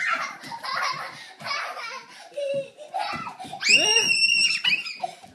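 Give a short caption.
Young children laughing and squealing at play.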